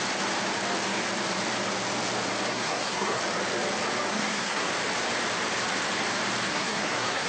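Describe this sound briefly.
O-gauge model freight cars rolling past on three-rail track, a steady rushing clatter of metal wheels on the rails.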